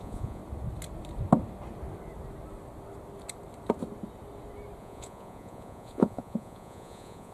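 Harvesting noise: three short clusters of sharp knocks and clicks, the loudest about one and a half seconds in, as tomato trusses are snipped with secateurs and dropped into a plastic wheelbarrow.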